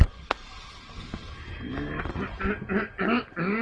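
Two heavy knocks and a click as an acoustic guitar is grabbed and handled. From about halfway in, a person giggles in short bursts that rise and fall in pitch.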